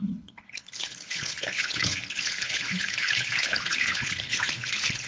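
A bathroom basin tap is turned on about half a second in, and water then runs steadily from the spout, splashing over hands into the sink.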